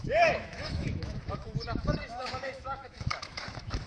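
Men's voices calling out and talking during an outdoor pickup football game, with one loud call rising and falling in pitch about half a second in. A few short sharp knocks sound among the voices.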